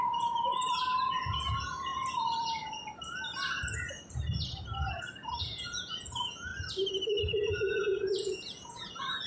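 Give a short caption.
Many birds chirping and calling together in a morning chorus, short calls overlapping throughout.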